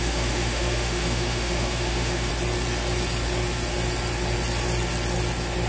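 Burgers and buttered buns sizzling steadily on a propane flat-top griddle, over a low steady rumble.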